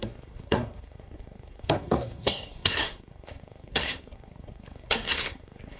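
A hand striking a wooden tabletop in an uneven rhythm: about ten knocks and slaps, some sharp and some broader, tapping out a dance rhythm.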